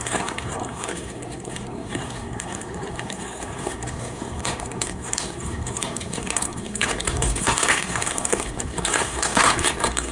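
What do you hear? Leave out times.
Plastic bubble-wrap mailer crinkling under the fingers while its packing tape is picked at and peeled off.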